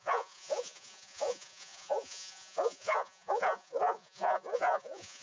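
Hog-hunting dogs barking in short, sharp barks, a few a second at first and coming faster and closer together from about halfway.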